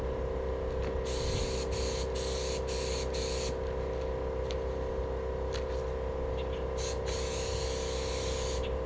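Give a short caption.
HVLP paint spray gun hissing in repeated passes, cutting out for short pauses as the trigger is released. A steady hum runs underneath.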